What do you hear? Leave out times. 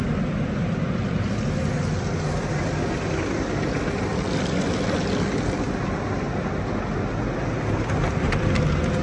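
Tunnel car wash heard from inside the car: cloth wash strips rubbing over the body and glass, with water and foam spraying onto the windshield.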